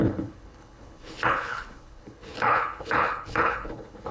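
Chef's knife chopping a courgette on a wooden cutting board: about five cuts, each ending in a knock of the blade on the board, three of them in quick succession in the second half.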